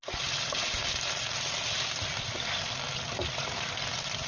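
Chicken pieces sizzling in hot oil as they are browned, stirred with a wooden spatula that knocks against the pan now and then. The sound drops out for an instant just after the start.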